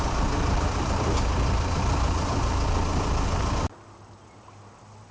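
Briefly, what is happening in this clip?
Sport-fishing boat's engine running under way, a loud steady drone with a low hum under wind and water noise.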